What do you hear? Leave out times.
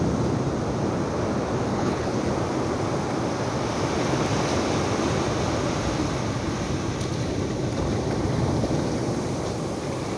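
Ocean surf breaking and washing up a sandy beach.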